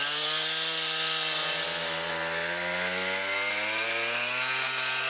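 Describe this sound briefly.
Hitachi CM 75EPB two-stroke petrol cut-off saw, its 350 mm segmented diamond blade cutting sandstone slabs. The engine's pitch rises and dips as the blade works through the stone.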